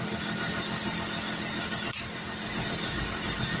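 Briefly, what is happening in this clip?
Ninja Foodi Grill's fan running loudly and steadily as the grill preheats, a constant hum with a low tone; it is louder than normal, which the owner fears means the appliance is starting to fail.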